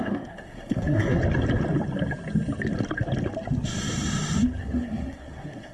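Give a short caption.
Scuba diver breathing through a regulator underwater.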